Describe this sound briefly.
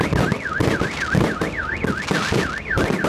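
Fireworks bursting and crackling in quick succession, shell after shell.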